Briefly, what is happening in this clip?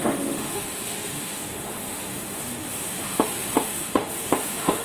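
Steady hiss from the gas-fired wok stove and the noodles frying in the wok.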